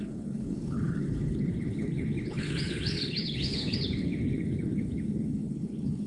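A songbird singing a run of quick repeated notes, about four a second, for a few seconds before stopping, over a steady low background noise.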